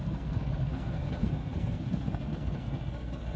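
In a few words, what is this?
diesel locomotive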